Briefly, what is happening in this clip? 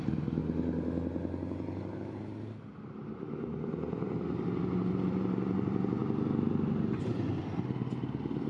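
A line of heavy diesel trucks, Scania and DAF tractor units with trailers, driving past one after another. Each engine rises in pitch and loudness.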